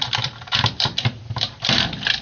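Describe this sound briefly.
Plastic parts of a Hasbro Clone Wars AAT toy tank clicking and rattling in quick, irregular taps as it is handled.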